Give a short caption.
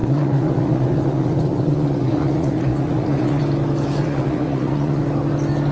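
Boat engine running steadily with a low, even hum.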